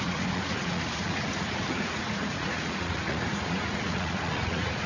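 Steady splashing of water as a dense crowd of koi churns at the pond's surface.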